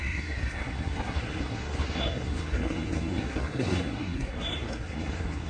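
Running noise of a JR Chuo Line electric train heard from on board: a steady low rumble of wheels on rail as it rolls through pointwork, with a couple of brief faint high squeals.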